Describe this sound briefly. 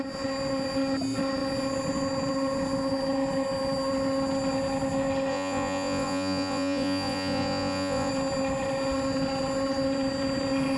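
CNC router spindle running at a steady pitch while an Amana Tools replaceable-tip V-bit engraves a fractal pattern into an oak board.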